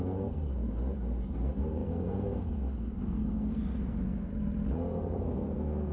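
Kawasaki Ninja ZX-10R's inline-four engine running at low revs as the bike rolls slowly, with the pitch shifting slightly a moment in and again about four and a half seconds in.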